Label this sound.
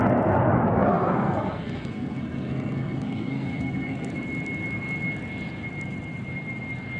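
jet engine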